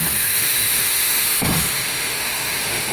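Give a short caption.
City bus's pneumatic doors opening at a stop.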